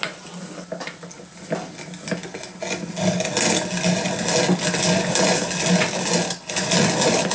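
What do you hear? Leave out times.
Auger bit turned by a hand bit brace boring into red oak: a dense, crackly rasping of the bit's cutters shearing wood and lifting chips.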